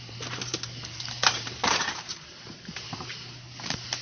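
Irregular knocks, scuffs and rustles from a handheld camera being moved about and handled, with two louder scrapes about one and a half to two seconds in, over a steady low hum.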